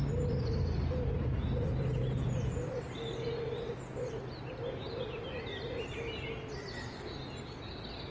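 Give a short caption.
Several small songbirds singing and chirping over one another in a spring woodland chorus, over a steady low background rumble.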